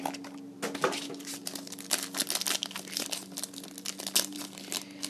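Foil trading-card pack wrapper being crinkled and torn open by hand, a dense irregular run of crackles and rustles.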